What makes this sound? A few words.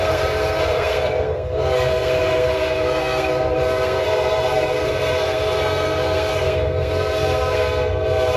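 train horn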